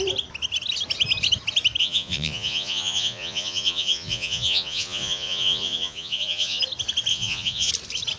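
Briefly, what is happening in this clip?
European goldfinch singing: a continuous run of rapid, high twittering notes with hardly a pause.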